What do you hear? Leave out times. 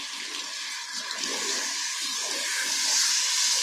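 Water from a salon shampoo-basin hand sprayer spraying steadily through wet hair and splashing into the basin.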